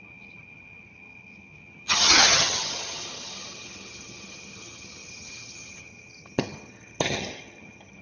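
A firework rocket goes off with a sudden loud hiss that fades slowly as it climbs, then bursts with two sharp cracks about half a second apart. Crickets sing steadily in the background.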